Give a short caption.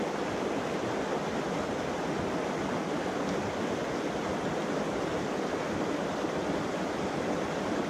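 Waterfall plunging into a pool: a steady, even rush of falling water.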